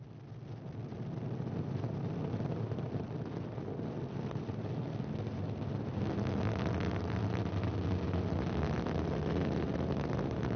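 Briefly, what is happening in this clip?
Ariane 5 rocket roaring at liftoff, its Vulcain core engine and two solid rocket boosters firing.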